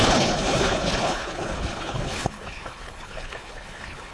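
A hippo charging through shallow water, a heavy rushing splash that stops suddenly about halfway through. After it, quiet with a few faint chirps.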